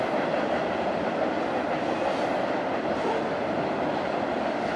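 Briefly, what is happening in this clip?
Cars of a Norfolk Southern mixed freight train (tank cars, covered hoppers, boxcars) rolling across a steel girder railroad bridge: a steady, dense rumble and rattle of wheels on rail.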